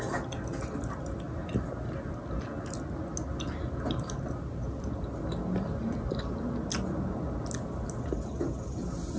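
A person chewing a mouthful of soft food, with frequent small, quiet mouth clicks.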